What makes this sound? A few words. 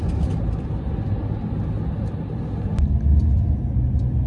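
car interior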